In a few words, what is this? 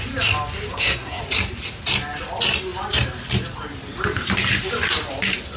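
scissors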